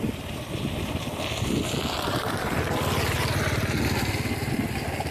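Engine of a passing vehicle, growing louder to a peak about three and a half seconds in, then fading.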